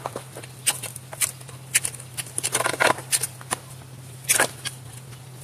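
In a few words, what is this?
hand tools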